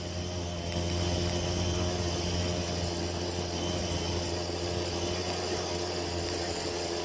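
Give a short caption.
Engine of a small off-road vehicle running while it drives over sand.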